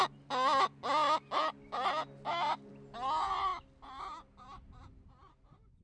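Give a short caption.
Chicken calling: one long call.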